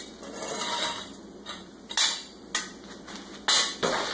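Metal frame rods of a lawn sweeper's hopper knocking and clinking as they are handled: a few sharp metallic knocks, the loudest about three and a half seconds in, with some rustling between them.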